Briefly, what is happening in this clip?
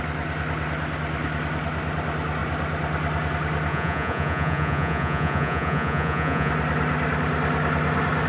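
Norfolk Southern diesel road-switcher locomotive running steadily as it moves a cut of autorack cars past, growing louder as it nears.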